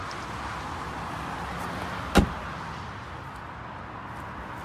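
Kia e-Niro's tailgate being shut: one sharp slam about two and a half seconds in, over a steady background hiss.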